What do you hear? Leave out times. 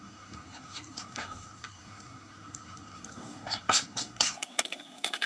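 Metal spoon stirring a thick, wet bait dough in a plastic basin: irregular clicks and scrapes of the spoon against the bowl, with the squish of the mixture.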